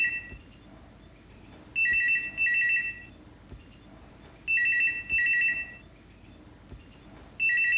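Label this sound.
telephone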